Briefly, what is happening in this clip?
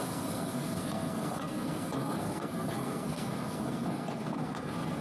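Rebuilt Bulleid West Country class steam locomotive 34027 'Taw Valley' and its coaches moving past.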